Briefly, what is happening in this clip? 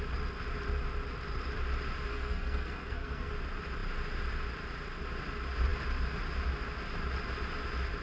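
Motorcycle engine running at a steady cruising speed on a gravel road, heard from a helmet-mounted camera with wind rumbling on the microphone.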